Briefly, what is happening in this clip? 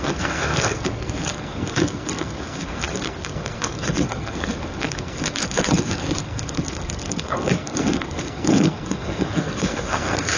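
Plastic stretch wrap crinkling and tearing as it is cut and pulled off a large cardboard shipping box, with scattered sharp clicks and rustles.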